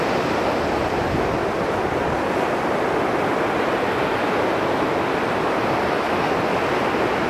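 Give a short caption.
Sea surf breaking on a sandy beach: a steady, even rush of waves.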